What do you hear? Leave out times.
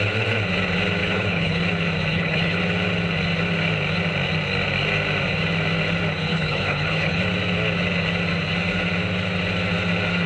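A drone's electric motors and propellers buzzing steadily in flight, heard close up from the camera mounted under it. The pitch shifts slightly now and then as the drone manoeuvres.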